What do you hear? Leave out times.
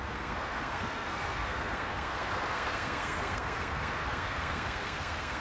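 Road traffic passing on a wet road: tyre hiss swelling and fading several times over a steady low rumble.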